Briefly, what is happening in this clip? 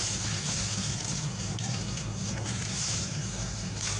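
Leaves and twigs rustling and crackling in short, irregular bursts as a macaque climbs through a tree, over a steady low hum.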